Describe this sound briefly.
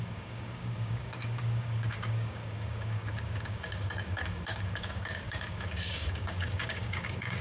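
Light scratching, tapping and handling noises of a wooden block being laid on a grinder cutting disc and traced around by hand.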